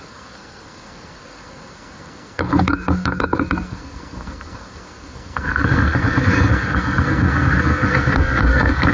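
Cordless drill driving a cone-cutting attachment: a quick series of short trigger bursts about two and a half seconds in, then a steady whir with irregular clicks for about four seconds while a knife blade is held against the spinning part. It stops abruptly near the end.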